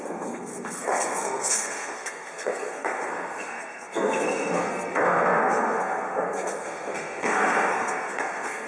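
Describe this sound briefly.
Real tennis play: the ball knocked by rackets and thudding off the floor and walls of the court, each knock echoing in the large hall.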